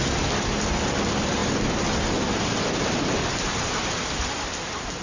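Recorded rain ambience: a steady hiss of rain with scattered drop ticks and a low rumble underneath, fading out gradually over the last couple of seconds.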